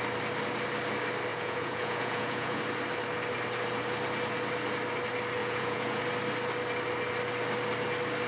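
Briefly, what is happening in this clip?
Clausing metal lathe running steadily with a constant hum while a single-point tool takes a threading pass on an Acme thread.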